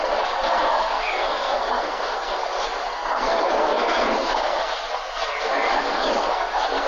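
Water splashing and sloshing as elephants wade and play in a waterhole, rising and falling in uneven surges.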